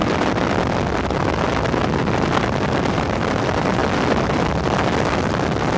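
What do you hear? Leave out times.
Skydiving freefall wind rushing over a head-mounted camera's microphone, a steady rush of noise.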